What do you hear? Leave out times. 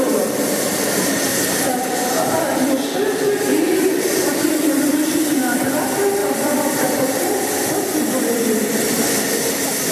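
People talking over a steady background noise.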